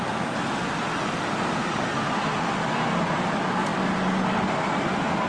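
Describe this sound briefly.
Steady city traffic noise of cars and a bus running around a busy traffic circle.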